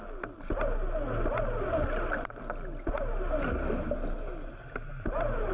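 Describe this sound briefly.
Seawater sloshing and gurgling around a GoPro's waterproof housing bobbing at the surface.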